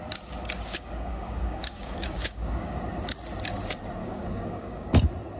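Freshly rebuilt Honda GX120 recoil starter being worked by hand to test it: the spring-loaded rope pulley turning and rewinding, with short runs of sharp clicks about every second and a half and a single heavier knock about four and a half seconds in.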